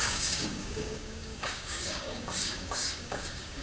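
Chalk writing on a blackboard: faint, scattered taps and short scratches.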